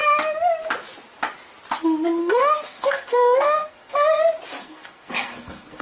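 A young girl's voice singing a short made-up tune without clear words, the notes sliding up and down in two phrases with a pause between. Sharp clicks fall between the notes.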